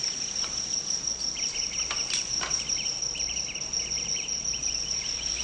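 Insects trilling: one steady high unbroken trill, joined about one and a half seconds in by a lower chorus of rapid chirps. A short soft thump near the end.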